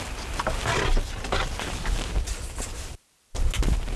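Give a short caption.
Wooden teepee poles being handled and shifted. A few sharp knocks of wood stand out among softer rustling and footsteps.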